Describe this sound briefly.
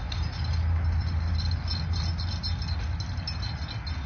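Light metallic jingling and clinking a few times, over a steady low rumble of wind.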